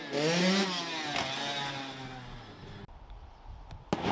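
Enduro dirt bike engines revving hard as bikes pass, the pitch rising and then falling over the first second and a half. After that comes fainter engine noise, with one sharp knock about four seconds in.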